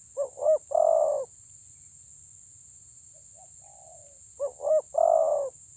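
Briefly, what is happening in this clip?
Spotted dove cooing.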